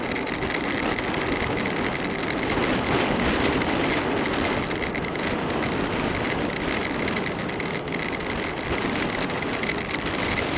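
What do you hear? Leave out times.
Steady rushing wind noise on the microphone of a camera riding with cyclists on a fast downhill run.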